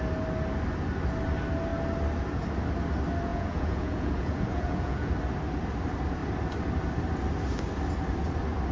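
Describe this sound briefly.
Interior of a Sydney Trains OSCAR H set double-deck electric train car in motion: a steady low rumble of the running gear with a thin whine that rises slowly in pitch, typical of the traction motors as the train gathers speed.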